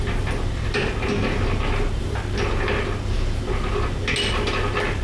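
A handful of separate light metal clicks and knocks as a steel end mill is fitted into a lathe's three-jaw chuck and the chuck is handled.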